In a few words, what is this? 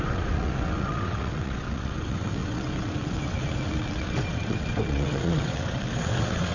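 SUV engine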